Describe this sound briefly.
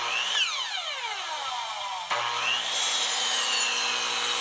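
Electric miter saw cutting wedge-shaped wooden shims from a pine block, in two runs.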